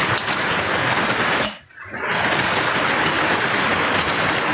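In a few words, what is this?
stream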